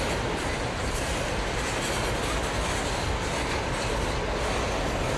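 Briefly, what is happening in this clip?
Freight train hopper wagons rolling past close by: a steady rumble of steel wheels on the rails, with repeated clicks as the wheels cross the rail joints.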